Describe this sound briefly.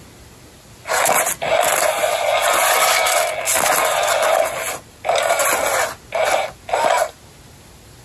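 SmartyKat concealed-motion cat toy running in spurts: its small motor whirs as the wand sweeps under the nylon cover, scraping and rustling the fabric.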